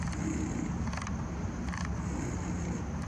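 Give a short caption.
Steady low outdoor background rumble with a faint high hiss that comes and goes, and about eight short sharp clicks scattered through it.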